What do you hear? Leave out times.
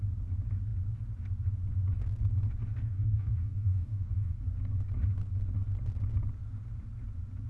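Steady low rumble of a BMW 420 convertible driving with its top down: engine and road noise mixed with wind across the open cabin, the level rising and falling a little.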